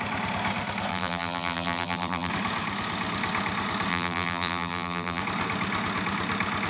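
A steady engine-like running sound with a fast, even chugging pulse that keeps the same level throughout.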